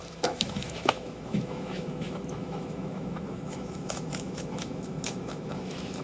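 Flemish giant rabbit biting and chewing kale leaves and stems: a run of faint, crisp snipping crunches, clustering again about three and a half seconds in.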